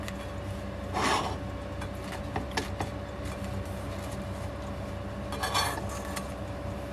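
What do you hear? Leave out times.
Raw seafood and shells being placed into a stainless steel pot of cabbage.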